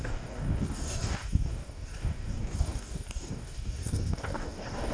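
Mountain bike rolling down a rocky dirt trail: tyres running over stones and roots while the bike rattles and knocks in a dense, irregular run of thumps.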